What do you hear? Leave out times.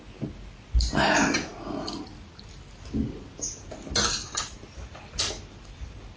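Eating sounds.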